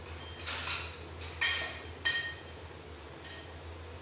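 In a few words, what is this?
cooking pot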